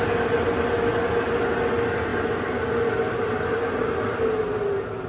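Canister dust collector serving a downdraft sanding table, running with a steady hum and rush of air. It has just been switched on and holds steady, then dips slightly in pitch and gets quieter near the end.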